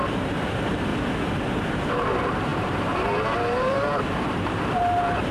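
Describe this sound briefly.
Steady road and tyre noise heard from inside a car cruising on a wet highway. A voice sounds faintly a few times over it.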